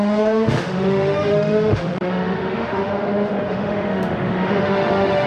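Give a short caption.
Ford Fiesta rally cars' turbocharged 1.6-litre four-cylinder engines revving hard at full stage pace. The pitch falls and climbs again through gear changes and braking.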